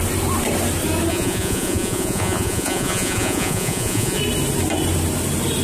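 Baby corn coated in cornflour frying in a pan of oil, with a steady sizzle. A metal spoon clinks sharply about four times as the fried pieces are lifted out into a paper-lined bowl.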